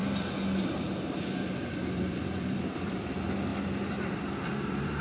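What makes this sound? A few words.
vehicle engine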